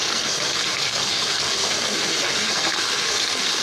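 Steady sizzling hiss with faint crackle from a pot at a rolling boil over a fire in a clay stove.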